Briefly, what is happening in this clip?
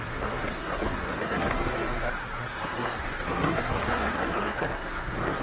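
Wind buffeting the microphone: a steady rushing rumble that swells louder in gusts.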